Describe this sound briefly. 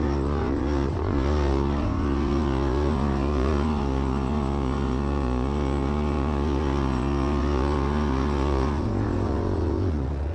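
Off-road engine running loud and steady with a slightly wavering pitch.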